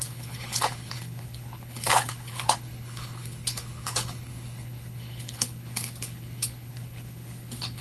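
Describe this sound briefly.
Scattered clicks and crinkles as Mini Brands plastic capsules and their foil wrappers are handled and pried open by hand, over a steady low hum.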